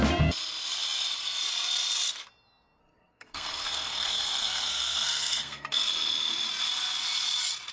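Power drill driving screws, running in three bursts of about two seconds each with a steady high whine, followed by a few clicks.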